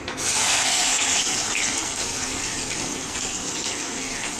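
Hot oil in a kadhai sizzling as chopped garlic is scraped in for the tadka of a kadhi. The hiss jumps up loudly about half a second in, then slowly settles.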